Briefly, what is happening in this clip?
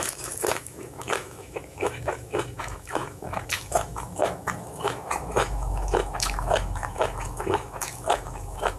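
Close-miked chewing and crunching as a person eats a spicy Thai salmon salad with raw lettuce and cucumber: irregular wet crunches and mouth clicks.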